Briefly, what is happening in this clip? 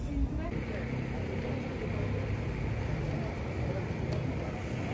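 Outdoor market ambience: indistinct chatter of people around the stalls over a steady traffic rumble.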